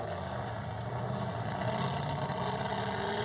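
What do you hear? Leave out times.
Mud truck's engine revving hard, its pitch rising and falling again and again over a steady loud rush.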